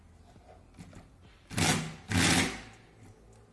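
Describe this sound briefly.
Small DC motor of an RC car chassis, fed through a homemade ESC, spinning the wheels in bursts of throttle.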